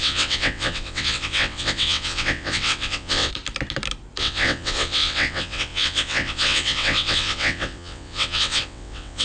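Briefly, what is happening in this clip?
Typing on a CannonKeys Satisfaction75 mechanical keyboard with Holy Panda tactile switches, a brass plate and PBT keycaps. Keystrokes come in a fast, steady stream, with a few short pauses.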